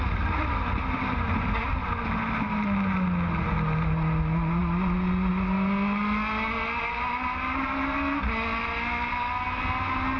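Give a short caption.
Aussie Racing Car's 1.3-litre Yamaha four-cylinder engine heard onboard at high revs, stepping through a few gear changes.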